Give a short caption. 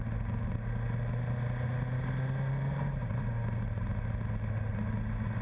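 Honda CBR1100XX Blackbird's inline-four engine running under way, heard from a camera mounted on the bike.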